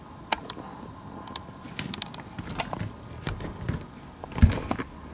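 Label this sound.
sliding door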